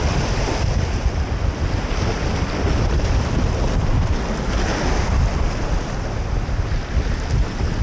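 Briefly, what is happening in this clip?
Wind buffeting the microphone over waves washing and splashing against the boulders of a rock jetty. The surf swells a couple of times.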